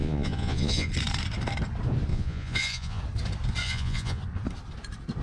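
Metal aerosol spray-paint cans clinking and knocking against each other as they are packed into a fabric backpack, with rustling and scraping of the bag and its zip.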